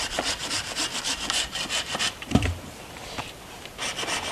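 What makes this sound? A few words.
handsaw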